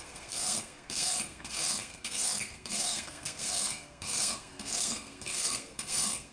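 Whetstone on a guided fixed-angle knife sharpener stroked back and forth along a clamped kitchen knife's edge: an even, rasping stone-on-steel stroke a little over twice a second. The blade is being worked to a new edge and is already smoother to the touch.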